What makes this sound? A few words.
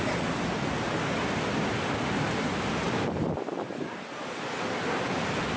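ocean surf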